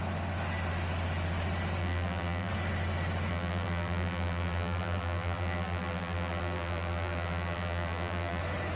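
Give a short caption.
Komatsu D58P crawler bulldozer's diesel engine running steadily under load as it pushes dirt, a deep even drone with a faint thin high whine over it.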